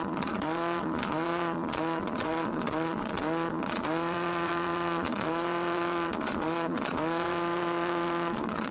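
Car engine revved against a two-step launch rev limiter, with sharp popping and crackling throughout. The revs bounce off the limit about twice a second at first, then hang at the limit for a couple of seconds at a time. Near the end the throttle is let go and the revs fall away.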